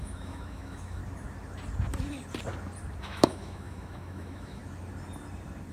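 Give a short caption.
Tennis balls struck by rackets and bouncing on a hard court.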